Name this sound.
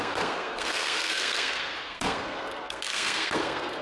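clothing rustle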